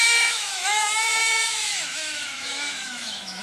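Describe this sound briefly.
HPI Trophy 3.5 nitro buggy's small two-stroke glow engine, geared with a long clutch bell, revving up and down lap after lap. Its pitch climbs on each straight and drops sharply when it brakes for a corner.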